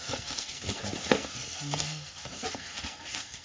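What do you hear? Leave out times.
Plastic seal wrapping being peeled and crumpled off a cardboard toy box.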